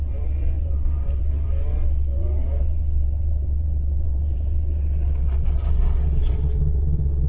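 Motorcycle engine running in the parking lot, heard through a car's closed windows over a steady low rumble. It rises and falls in pitch a few times early on, then settles into a steadier drone in the second half.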